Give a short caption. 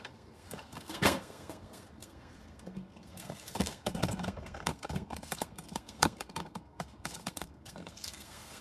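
Scattered metal clinks, knocks and clatter from hands and tools working on the sheet-metal cabinet and transmission of an old belt-drive washing machine.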